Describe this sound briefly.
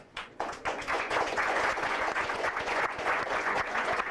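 Audience applauding.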